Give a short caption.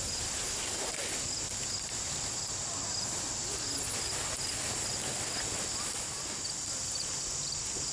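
Field insects chirping steadily: a high-pitched chorus with a regular pulsing chirp.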